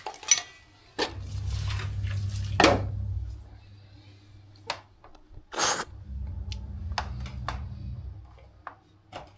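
Metal fittings of a refrigerant gauge manifold and its hose clinking and clicking as they are handled and connected to an R600a gas can. There are two short bursts of hiss, about two and a half and five and a half seconds in, and a low steady hum comes and goes.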